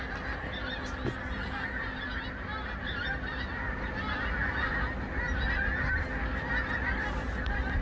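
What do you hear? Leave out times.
A large flock of migrating geese flying overhead, honking continuously in many overlapping calls.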